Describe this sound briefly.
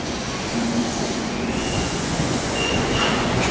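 Passenger train running past along the platform: a steady rumble and clatter of wheels on the rails, with a few brief, faint high-pitched wheel squeals.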